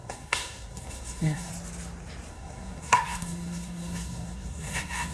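Kitchen knife cutting raw shrimp on a wooden cutting board: a few scattered knocks of the blade against the board, the loudest about three seconds in, over a low steady hum.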